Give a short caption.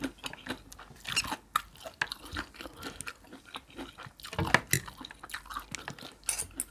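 Close-miked chewing and crunching of a spicy horseshoe crab egg salad with shredded sour green mango and raw vegetables: many short, irregular crunches and wet mouth sounds.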